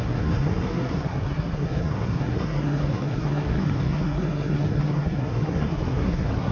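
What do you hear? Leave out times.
Kawasaki KLR650 single-cylinder four-stroke engine droning steadily at cruising speed, heard from the bike itself with wind rushing over the microphone.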